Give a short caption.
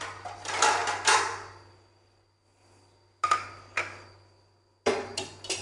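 A kitchen knife chopping on a thick wooden chopping block, slicing cooked pig offal, in several short runs of sharp strikes with pauses between them.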